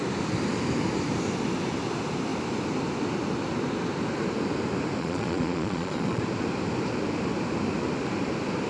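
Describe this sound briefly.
Ocean surf: a steady rush of small waves breaking and washing up over the wet sand.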